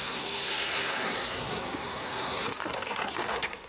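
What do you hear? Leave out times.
A large paper target sheet being cut free of its roll.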